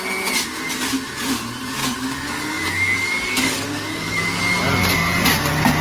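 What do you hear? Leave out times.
Breville centrifugal juicer's motor running while celery and greens are fed through it.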